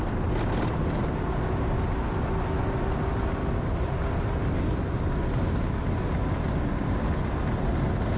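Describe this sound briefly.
Motorcycle engine running while riding, its pitch drifting up and down, under heavy wind noise on the microphone.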